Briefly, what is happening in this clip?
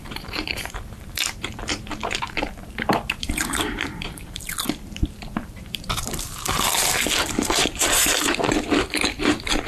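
Close-miked chewing of chocolate cookie choux, the crisp cookie crust crunching in the mouth.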